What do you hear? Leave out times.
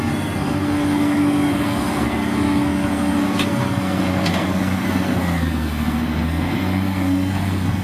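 Cat 385C LME excavator's diesel engine running steadily with the machine at rest, with a faint high whine above the engine note.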